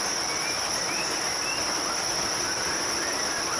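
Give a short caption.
Steady high-pitched chorus of chirring insects, such as crickets or cicadas, over a constant hiss, with a few faint short chirps now and then.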